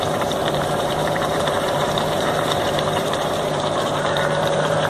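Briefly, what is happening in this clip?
Steady hum and hiss of a pan of curry simmering over a lit gas burner, with faint bubbling.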